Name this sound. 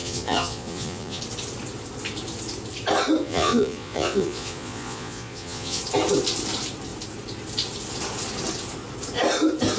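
cough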